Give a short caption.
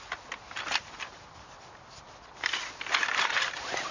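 Tent gear being handled: a fabric stuff sack rustling and aluminium tent poles knocking together as they are taken out and laid down.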